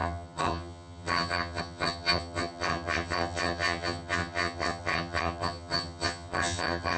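Chipping hammer knocking slag off a fresh weld bead on steel: sharp metallic taps with a light ring, a few spaced strikes at first, then a steady run of about three a second from about one and a half seconds in.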